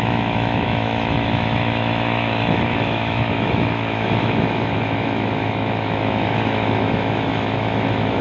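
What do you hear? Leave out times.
A small engine running at a steady speed, a constant drone that holds unchanged throughout.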